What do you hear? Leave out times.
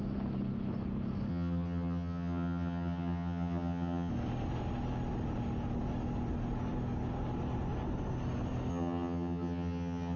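Kawasaki Brute Force 750 ATV's V-twin engine running at a steady, moderate speed under way on a trail, its pitch drifting only slightly.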